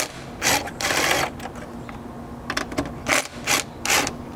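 Cordless power driver with a 10 mm socket spinning in several short bursts, the longest about half a second long roughly a second in, backing off the nuts that hold a seat-back monitor.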